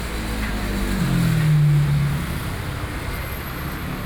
Walking on the road, Traffic Sound, Convenience Store